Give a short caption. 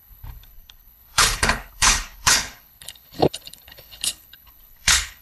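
Small metal parts and screws of a 1970 Tonka Formula One toy car being handled and fitted together.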